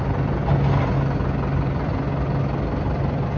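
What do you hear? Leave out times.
Diesel truck engine idling steadily.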